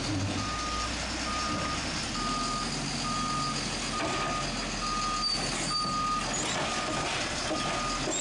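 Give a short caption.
Garbage truck's reverse alarm beeping at an even pace over its steady idling engine. A few short sharp noises are mixed in.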